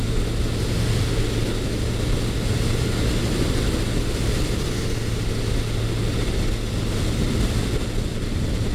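1980 Honda CB900 Custom's air-cooled inline-four engine, through its stock exhaust, running at a steady cruise with no change in pitch, mixed with wind noise from riding at speed.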